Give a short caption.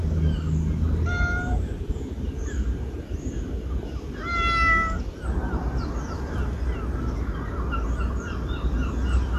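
Domestic cat meowing repeatedly at a closed door to be let in.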